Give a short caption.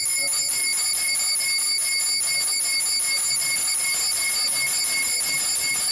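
Hindu puja hand bell (ghanta) rung rapidly without pause, a loud steady ringing of several high bell tones.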